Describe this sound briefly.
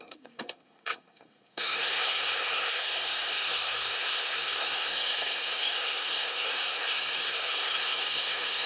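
MAPP gas hand torch burning with a steady hiss as it heats steel flat bar for bending.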